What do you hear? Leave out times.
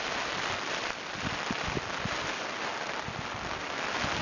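Heavy rain falling onto a pond and its grassy bank, a steady loud hiss.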